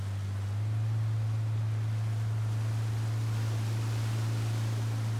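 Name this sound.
boat motor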